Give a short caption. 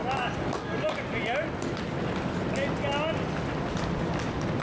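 Many marathon runners' footfalls slapping on the road as they pass in a steady stream, over a background of indistinct spectator chatter.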